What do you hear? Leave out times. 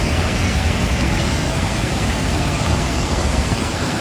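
Small woodland stream trickling steadily over a little drop, over a low, uneven rumble.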